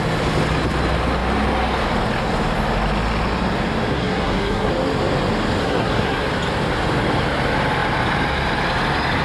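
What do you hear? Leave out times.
Vintage diesel semi-truck tractors pulling away one after another, their engines revving up and dropping back as they shift through the gears.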